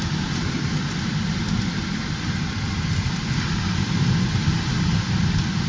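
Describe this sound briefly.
Steady rumble of air rushing around a glider's cockpit canopy while it is towed aloft behind a tow plane.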